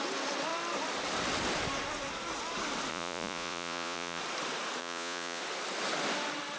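Small waves washing and lapping onto a sandy lake shore, with wind buffeting the microphone in a gust about one and a half seconds in.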